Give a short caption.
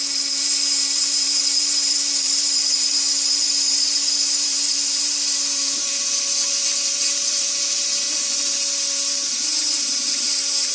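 High-speed rotary tool (Dremel-type) spindle of a homemade scrap-built CNC mill running at a steady high whine while cutting into the workpiece.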